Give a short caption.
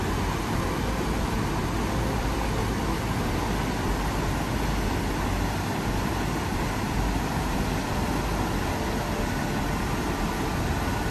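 Steady, unbroken roar of a large waterfall, with a heavy low rumble.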